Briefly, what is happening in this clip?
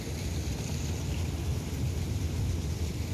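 Steady low rumble of city street noise outdoors, with wind buffeting the microphone.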